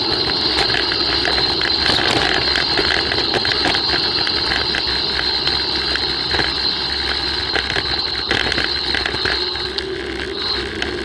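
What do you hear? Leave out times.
Mountain bike coasting downhill on an asphalt lane: steady wind and tyre noise with frequent rattles and knocks as it rolls over bumps, heard from on the bike.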